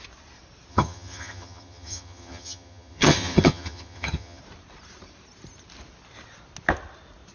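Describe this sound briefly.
Bison 1879 hand-forged splitting axe (2.2 kg head) splitting logs on a chopping block.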